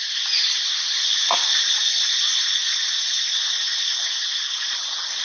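Steady, faint insect chorus: a continuous high-pitched buzz. A single sharp tap sounds a little under one and a half seconds in.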